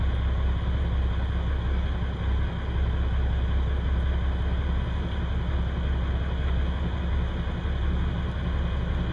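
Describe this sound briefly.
Prawn beam trawler's engine running steadily with a deep low drone.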